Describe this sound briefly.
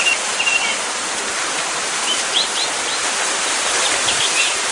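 Birds chirping and trilling over a steady outdoor hiss.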